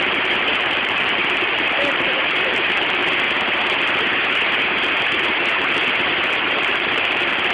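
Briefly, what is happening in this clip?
Loud, steady roar of rushing river water as a boat is driven through a fast current and rapids.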